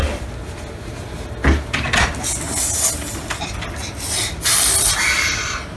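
A few sharp knocks: a loud one at the start and two more about two seconds in. A brief rustle comes near the end.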